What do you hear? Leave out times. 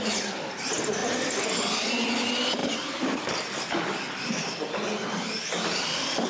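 Radio-controlled monster trucks racing, their electric motors whining up in pitch over a dense noise of voices from onlookers.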